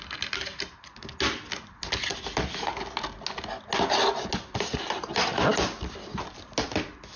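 Plastic clicks and taps from a clear Blu-ray case being handled: the disc pressed onto its centre hub, then the case closed and set down on a desk, with a cluster of sharper clicks about three and a half to five and a half seconds in.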